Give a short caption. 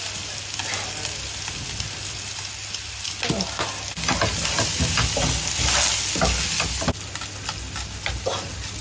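Chopped onions sizzling in hot palm oil in a frying pan, stirred with a wooden spoon.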